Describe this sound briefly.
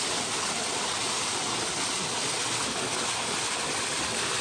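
Pond fountain jet splashing steadily into the water of a koi pond, a constant rushing splash.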